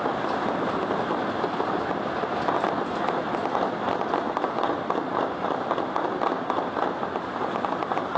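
Kintetsu Keihanna Line train running through an underground tunnel just after departing, heard from the front of the car: a steady rumble of wheels on rail with rapid fine clicking through it.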